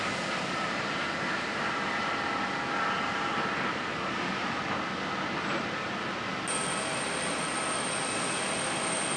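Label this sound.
jet engine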